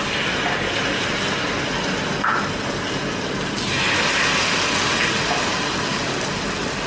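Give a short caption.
Coconut oil sizzling in a small saucepan as batter-coated jackfruit pieces are dropped in to deep-fry.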